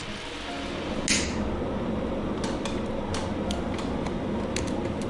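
A sharp click about a second in, then scattered faint clicks and small crackles as a lighter sets a bunch of dry kindling alight at the firebox of a brick wood-fired stove.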